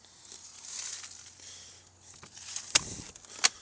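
Camper trailer door being unlatched and pulled open: rustling and handling noise, then two sharp clicks about two and a half seconds in, three-quarters of a second apart, the first with a low thump.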